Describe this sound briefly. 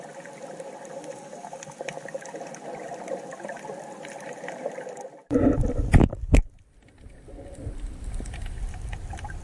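Underwater sound of hookah divers breathing from surface-supplied air: bubbling and gurgling exhaust over a steady drone.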